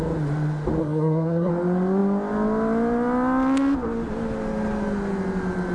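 Kawasaki ZX-10R inline-four engine heard from the rider's seat. Its note rises steadily as the bike accelerates, drops sharply about three and a half seconds in as the throttle is closed, then falls slowly as the bike slows.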